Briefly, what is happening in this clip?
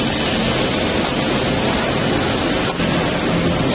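Steady noise of a wheel sorter running, its many small roller wheels spinning, with a faint steady hum underneath and a few brief brighter rustles.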